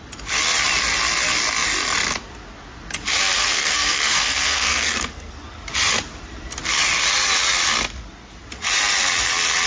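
Cordless electric ratchet running water pump bolts down, in about five bursts of one to two seconds each with short pauses between.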